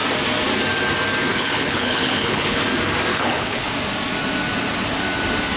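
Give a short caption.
Robot vacuum cleaner running.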